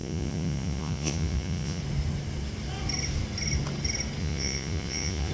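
Wind rumbling on the microphone, with a single sharp pop about a second in. From about two and a half seconds in, a high trilled chirp repeats about twice a second.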